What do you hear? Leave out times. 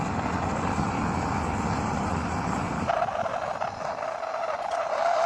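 Cutting torch burning through steel plate.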